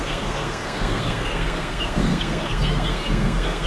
La passerelle toute neuve en aluminium qui permet aux piétons de traverser le Sierroz, seules les fauvettes chantent encore en cette saison.